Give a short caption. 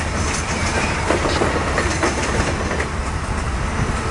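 Amtrak bilevel passenger cars rolling past over rail joints and switches: a steady low rumble of wheels on track with irregular clicking.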